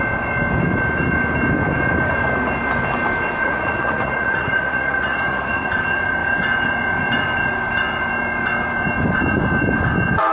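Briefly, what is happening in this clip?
Tri-Rail commuter train approaching along the platform, with a steady rumble and a high steady whine.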